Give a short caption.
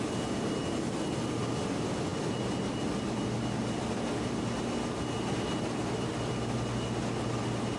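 Loud, steady machinery din of a dual-fuel diesel-electric LNG carrier's engine room: many running machines blend into a constant roar, with a steady high whine and a low hum running through it.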